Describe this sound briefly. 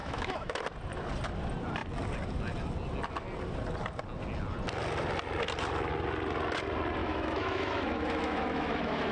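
Skateboard wheels rolling on concrete, with clacks and scrapes as the board hits and grinds a curb during slappy curb tricks.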